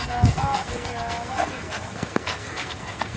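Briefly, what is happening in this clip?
German Shepherd dog whining in short high squeaks that rise and fall, with a few briefly held whines.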